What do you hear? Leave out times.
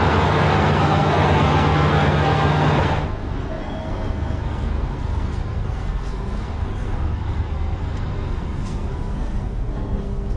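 Yufuin no Mori diesel railcar idling, a low steady engine hum.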